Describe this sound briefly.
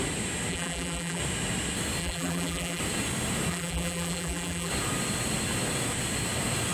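Packing-line machinery running: a belt conveyor and a rotary accumulation turntable, giving a steady, even mechanical noise with a constant high-pitched whine over it.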